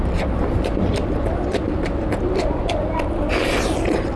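Close-miked eating sounds: wet chewing and lip smacks with many small sharp clicks as a man eats oily mutton fat curry and rice by hand. There is one louder breathy rush of air near the end.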